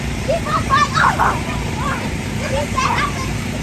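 Several children shouting and calling out during play, with a louder burst of shouting about a second in, over a steady low rumble.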